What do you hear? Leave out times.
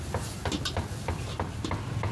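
Metal spatula scraping and clanking against a steel wok as fried noodles are stir-fried and tossed.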